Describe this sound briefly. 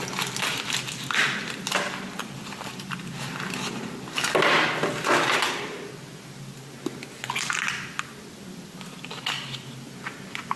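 Foil wrapper of a Kinder Surprise chocolate egg crinkling and tearing as it is peeled by hand.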